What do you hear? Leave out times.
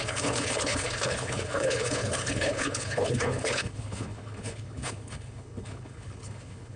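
Live crawfish clattering and scrabbling over a metal sorting table as the catch is pushed across the grate.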